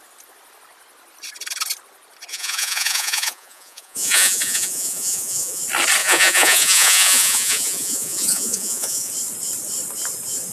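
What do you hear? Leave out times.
Bamboo poles rubbing, scraping and rustling as they are handled and pulled through dry leaf litter, over a steady pulsing insect chorus.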